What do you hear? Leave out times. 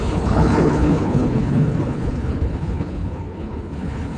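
Road traffic passing.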